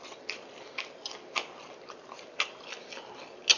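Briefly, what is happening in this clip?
Close-up chewing: a man eating a tteokbokki meal near the microphone, with sharp crunches and mouth clicks at irregular intervals.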